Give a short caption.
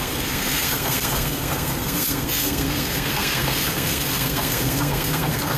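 Bread-and-potato discs shallow-frying in oil in a pan: a low, steady sizzle with scattered small crackles and pops, over a low steady hum.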